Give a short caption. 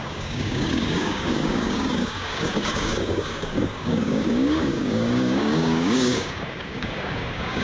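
Motocross bike engine revving in repeated rising bursts, easing off between them as the rider accelerates and slows again.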